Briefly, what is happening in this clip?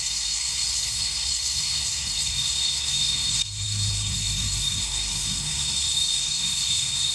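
Gas brazing torch flame hissing steadily as it heats a copper ground wire on a ground rod for silver brazing.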